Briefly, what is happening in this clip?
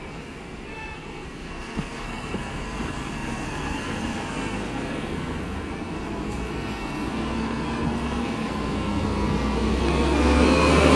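Diesel engine of a Mercedes-Benz O405GN2 articulated city bus running as the bus passes close by, with a steady low hum.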